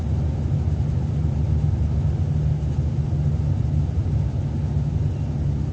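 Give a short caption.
Electric train running along snowy track, heard inside the driver's cab.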